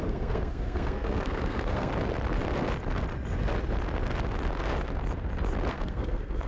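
Wind buffeting the microphone of a camera riding on a moving electric scooter: a loud, steady rushing rumble that flutters in strength.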